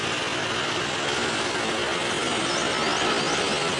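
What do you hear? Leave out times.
Steady outdoor background noise, a hiss with a faint low hum that swells at times.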